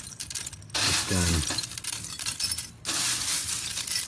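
Handfuls of dry biochar (charred wood chips) stirred in a wire-mesh pot, the pieces clinking against each other with a glassy sound, which is said to be the sign of finished biochar. The clatter comes in two stretches, a short pause after the first second, and stops about three seconds in.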